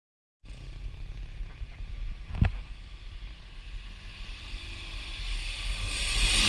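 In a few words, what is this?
airplane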